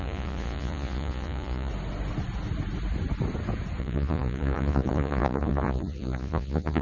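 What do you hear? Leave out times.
Wind buffeting the microphone over a steady rush of sea, with a low rumble underneath.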